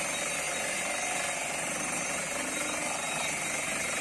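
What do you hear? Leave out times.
Truck-mounted borewell rig drilling with a compressed-air down-the-hole hammer: a loud, steady hammering clatter over the rush of air blowing water and cuttings up out of the bore.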